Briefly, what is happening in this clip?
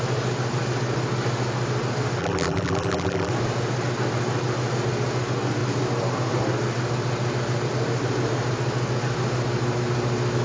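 35mm carbon arc cinema projector running in the booth: a steady low hum with an even whirring noise over it.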